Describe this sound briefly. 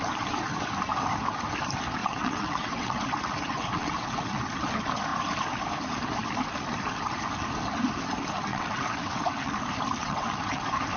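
Stream water rushing steadily over rocks: an even, unbroken rush with no pauses or single splashes standing out.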